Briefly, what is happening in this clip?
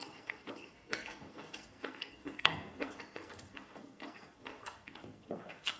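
A person eating close to the microphone: several loud slurps as strips of saucy beef tripe and omasum are sucked in from the bowl, with wet chewing and lip smacks between them.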